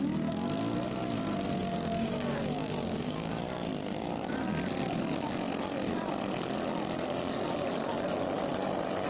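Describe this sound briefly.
Several small ketinting longtail boat engines of the 6–7 horsepower class racing at full throttle, blending into a loud, steady buzz whose pitch wavers up and down.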